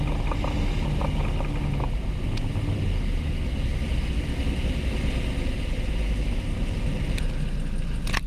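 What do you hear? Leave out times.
Inboard engine running a Volvo Penta SX duoprop sterndrive in the water, with its exhaust water spraying and splashing hard around the drive.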